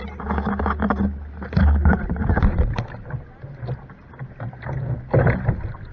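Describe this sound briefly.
Water slapping and splashing against a small boat's hull, with irregular knocks and bumps of the loose camera against the hull.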